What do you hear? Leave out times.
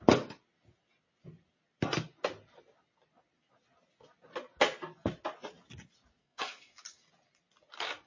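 Knocks and clatter of a metal Upper Deck card tin being handled.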